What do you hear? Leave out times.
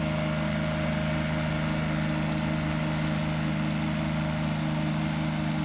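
McConnel Robocut tracked flail mower running steadily as it cuts rough grass, engine and flail rotor going together.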